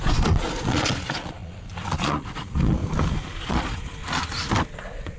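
Irregular scraping and rustling in dirt and loose stones inside a rock-pile burrow, broken by a few sharp clicks.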